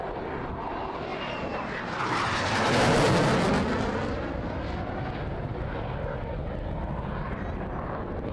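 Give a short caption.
Aircraft flying past overhead.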